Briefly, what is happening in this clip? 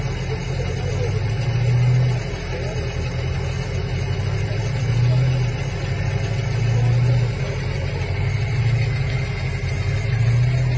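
Jeep Grand Cherokee's engine running under load as it works through muddy, snowy ruts.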